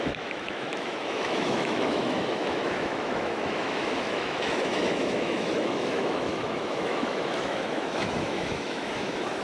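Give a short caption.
Ocean surf breaking and washing up the beach, with wind buffeting the microphone.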